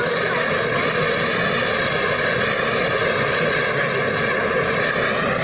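Handheld gas blowtorch flame roaring steadily while heating a test tube clamped on a stand, the melting stage of the screaming jelly babies demonstration before the sweet is dropped in.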